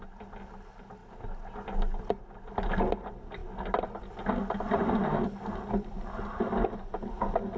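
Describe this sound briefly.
Water rushing and splashing against the hull of a 49er sailing skiff under way, swelling and fading in surges, with wind buffeting the microphone. Scattered sharp knocks sound through it.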